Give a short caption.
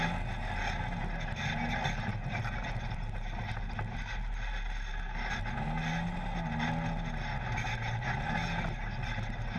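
Polaris RZR side-by-side's engine running on the move.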